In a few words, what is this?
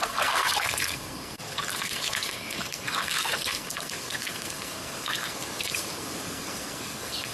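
water splashing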